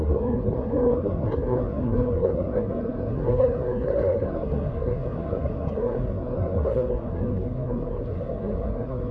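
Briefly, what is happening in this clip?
Vancouver SkyTrain Expo Line train running along its elevated guideway, heard from inside the front car: a steady hum with wheel-on-rail rumble.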